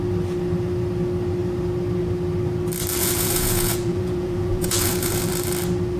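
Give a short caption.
MIG welder tack-welding steel pieces together.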